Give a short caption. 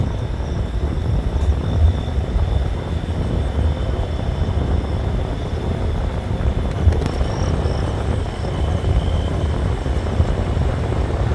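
A car driving at low speed: a steady low rumble of engine and road noise.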